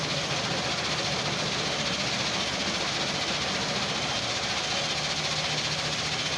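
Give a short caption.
Vertical shaft impact stone crushing plant running: a steady, loud din of crusher and conveyor machinery with a constant low hum underneath.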